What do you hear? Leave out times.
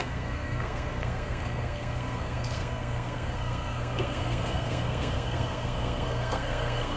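Newly installed central air conditioner's outdoor condensing unit running during start-up checks: compressor and condenser fan give a steady hum, with a few light clicks of handling.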